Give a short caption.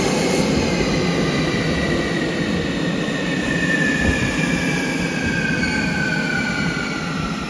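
Sotetsu 21000 series electric train pulling into an underground station.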